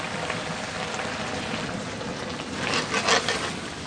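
An iron karahi of curry is lifted off a wood-fired clay stove and scraped down onto the ground, giving a short rasping scrape about three seconds in. Under it is the steady crackle and sizzle of the wood fire and the simmering curry.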